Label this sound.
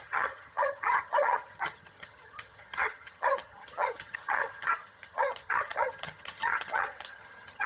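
dog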